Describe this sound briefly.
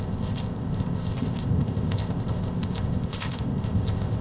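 Black tape being pulled off its roll and wrapped around a two-cell 18650 battery pack: faint crackling and scratching.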